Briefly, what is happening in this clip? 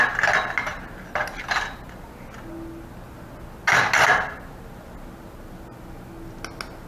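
Steel surgical instruments clinking and clattering against each other, metal on metal, in several short bursts.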